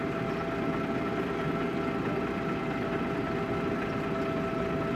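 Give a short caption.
MAN Lion's Classic city bus idling, its diesel running steadily with a constant whine from the Voith automatic gearbox at idle.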